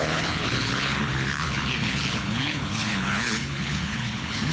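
Motocross bikes racing around a dirt track, their engines revving up and down as the riders shift and throttle through the corners. One engine's revs rise sharply about three and a half seconds in.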